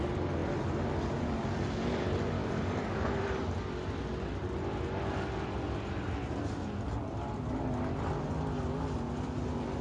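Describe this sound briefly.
Dirt late model race cars running hot laps on a dirt oval, their V8 engines rising and falling in pitch as they accelerate down the straights and lift for the turns.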